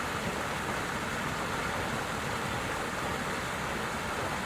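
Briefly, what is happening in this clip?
Small creek waterfall pouring into a pool: a steady rushing and splashing of falling water.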